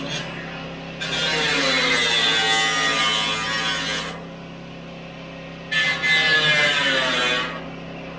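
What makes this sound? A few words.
power tool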